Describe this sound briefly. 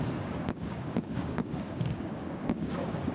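Fireworks display.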